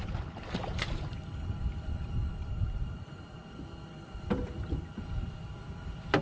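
Handling noise aboard a small fishing boat as a small catfish is brought in: a low steady rumble with a faint steady hum, broken by a few sharp knocks and clicks, about half a second in, near the middle and shortly before the end.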